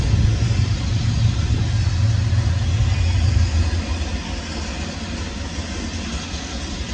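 Norfolk Southern double-stack intermodal freight train rolling past: a steady low rumble of wheels on rail. It eases a little about halfway and swells again near the end.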